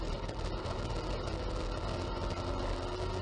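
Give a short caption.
IMCA Hobby Stock race car's V8 engine heard from inside the cockpit, loud throughout, its pitch rising and falling again and again as the throttle opens and closes around the laps.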